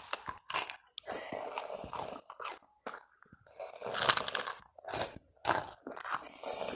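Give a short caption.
Puffed kerupuk crackers being bitten and chewed: irregular sharp crisp crackles, with longer stretches of crunchy chewing between them.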